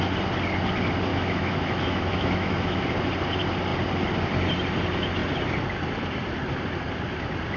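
Yamaha motorcycle engine running at a steady cruise with wind and road noise, heard from the rider's seat.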